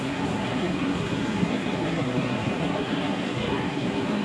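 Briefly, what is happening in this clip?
Steady noise of a Kolkata Metro train, with a few faint high whining tones.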